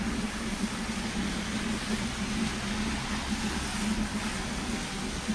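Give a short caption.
Road traffic on a rain-soaked street: car engines running and tyres hissing on wet asphalt over a steady low hum.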